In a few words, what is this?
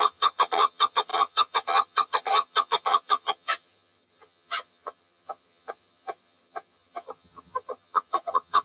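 chukar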